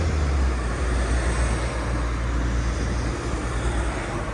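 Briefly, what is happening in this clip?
A large engine passing.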